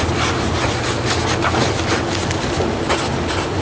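Pencil writing on lined paper: faint, quick scratching strokes as a word is written out, over a low steady hum.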